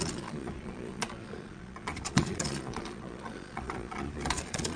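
Coins clicking and rattling in the coin slot of a coin-operated kiddie ride as they are fed in by hand, a scatter of sharp clicks over a low steady hum.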